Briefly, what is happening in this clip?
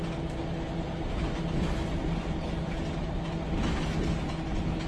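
Scania L94UB single-decker bus running under power, heard from the rear seats inside the cabin.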